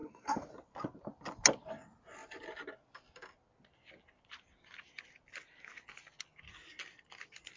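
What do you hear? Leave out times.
Hand tools and a sheet of lead being handled on a work board: irregular clicks, taps and short scrapes.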